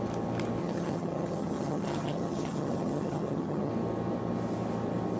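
Steady machine hum with a constant low drone, like a running appliance, and a few faint soft ticks and rustles from gloved hands handling pastry wrappers.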